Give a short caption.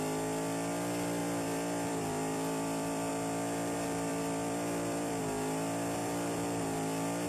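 Burnout car's engine held at high, steady revs during a burnout, the pitch wavering slightly and dipping briefly now and then.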